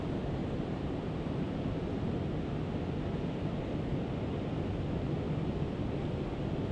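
Steady, even rushing noise of outdoor ambience, heaviest in the low range, with no distinct events.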